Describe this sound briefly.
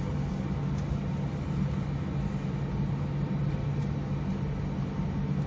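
Steady jet airliner cabin noise during taxi: a constant low engine hum with an even rush over it.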